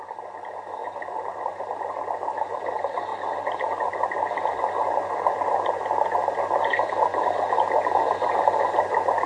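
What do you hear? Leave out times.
Steady bubbling water noise from a fish tank.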